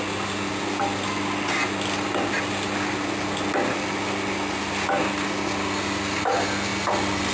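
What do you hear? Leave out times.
Papad dough extruder running with a steady electric hum. Over it come irregular sharp metallic clicks and knocks.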